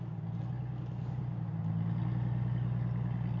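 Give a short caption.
Engines of lifted Jeeps running at low revs as they crawl along a dirt trail.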